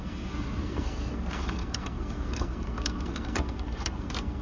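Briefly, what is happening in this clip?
Scattered clicks, knocks and rustles of hands rummaging through cables and items around a car's centre console, over a steady low hum from the car.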